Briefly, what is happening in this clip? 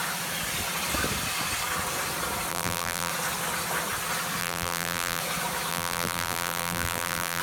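CNC plasma cutter's torch cutting, a steady hiss over a low hum.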